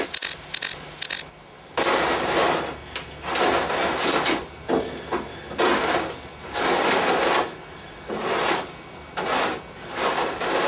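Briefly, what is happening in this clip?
A quick run of clicks and knocks.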